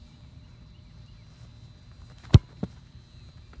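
A soccer ball kicked hard in a shot: one sharp, loud strike about two and a half seconds in, followed by a fainter knock a moment later and a dull thud near the end.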